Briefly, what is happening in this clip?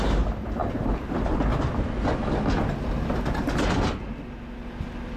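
Dennis Eagle Elite refuse truck's engine running with a steady hum while a large four-wheeled plastic communal bin is wheeled up and knocked against the truck's rear bin lift, with rattling and several sharp clunks.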